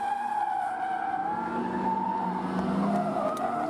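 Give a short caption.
BMW E36 rallycross cars racing.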